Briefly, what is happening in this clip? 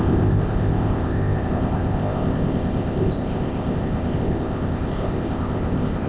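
Steady low rumbling background noise with faint humming tones, unbroken throughout.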